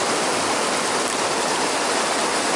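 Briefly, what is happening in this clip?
Mountain stream rushing over rocks in small rapids, a steady rush of water.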